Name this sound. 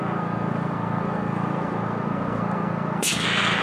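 rifle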